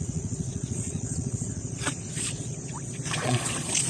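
A hooked tilapia yanked out of the pond near the end: a splash of water as it breaks the surface, the loudest hit about four seconds in. A steady high insect buzz runs underneath.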